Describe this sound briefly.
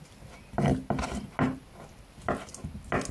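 Kitchen knife cutting tofu into cubes on a wooden chopping board: irregular knocks of the blade against the board, with a few longer, noisier stretches between them.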